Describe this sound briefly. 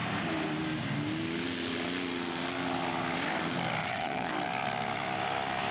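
Side-by-side UTV race engines revving hard, pitch climbing and dropping again and again as the cars accelerate, shift and ease off through the course.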